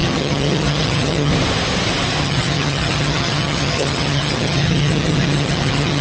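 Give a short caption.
Heavy rain falling steadily onto wet cobblestone paving.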